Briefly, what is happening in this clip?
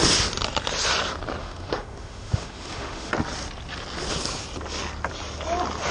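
Ice skate blades scraping and carving on outdoor rink ice as a hockey goalie shuffles and drops in the crease.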